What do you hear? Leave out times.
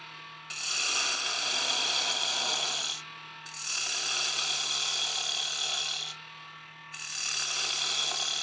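Wood lathe motor humming steadily while a turning tool cuts a spinning cedar blank in repeated passes.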